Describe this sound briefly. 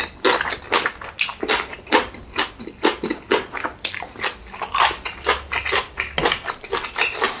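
Close-miked eating sounds: a person biting and chewing food, with many irregular wet crunches and clicks.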